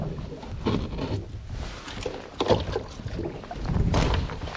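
Water slapping and sloshing against the hull of a small boat, coming in irregular surges.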